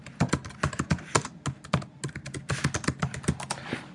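Typing on a computer keyboard: a quick, uneven run of key clicks with a short pause about halfway through.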